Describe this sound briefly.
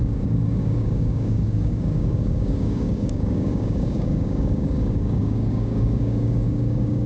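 Motorcycle engine running while riding, its pitch shifting a little as the throttle changes, over a steady rushing noise.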